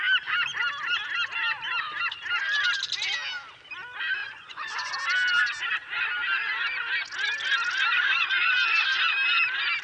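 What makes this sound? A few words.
bird flock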